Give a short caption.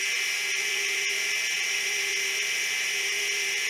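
Milling machine cutting a metal bar with an end mill under flood coolant: a steady high-pitched machining whine.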